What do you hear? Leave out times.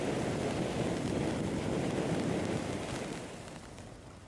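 Two firework fountains hissing steadily as they spray sparks.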